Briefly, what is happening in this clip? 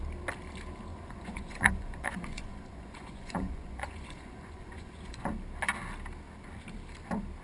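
Kayak paddle strokes in calm water: splashes and drips as the blades dip and lift.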